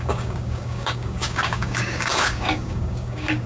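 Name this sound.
dial indicator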